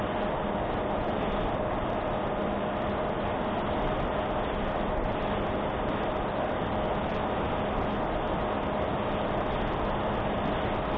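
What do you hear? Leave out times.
A Reptile S800 flying wing's electric motor and propeller drone steadily in flight, heard up close from the onboard camera.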